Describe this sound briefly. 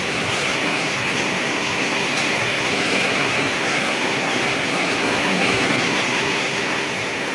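Steady rush of water.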